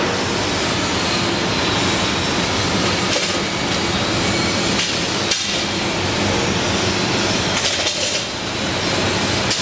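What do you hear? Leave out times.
Packaging machinery running with a steady, dense mechanical clatter, broken by a few very short gaps.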